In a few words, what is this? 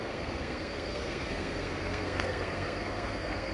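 bird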